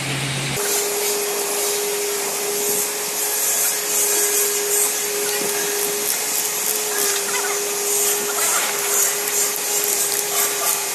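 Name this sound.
ratchet wrench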